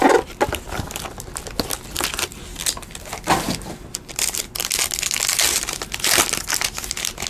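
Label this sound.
pack wrapper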